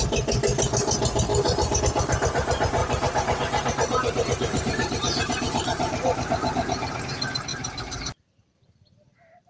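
Tractor engine chugging in fast, even beats, laid over the toy tractor as its engine sound. It gets slightly quieter and cuts off abruptly a little past seven and a half seconds in, leaving only faint chirps.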